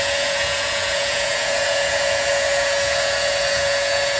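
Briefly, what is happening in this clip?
Stay Young 5-in-1 hot-air styler blowing through its curling barrel: a steady high motor whine over rushing air.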